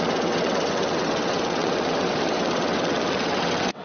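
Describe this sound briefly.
Asphalt paver's diesel engine and machinery running steadily at work.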